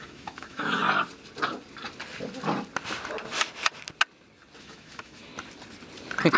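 Two puppies playing, making short growls and yips in several bursts, with a brief lull about three and a half seconds in.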